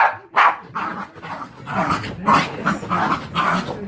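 Small dog barking: two sharp barks close together, then a run of softer, quicker barks about three a second, and another sharp bark near the end.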